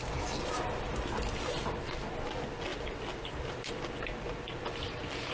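Close-miked chewing of crispy fried chicken: soft crunching with many small irregular clicks, and one sharper click about three and a half seconds in.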